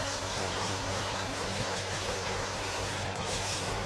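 Steady rush of water from a shower hose spraying onto a dog's coat in a steel grooming tub, over a constant low hum.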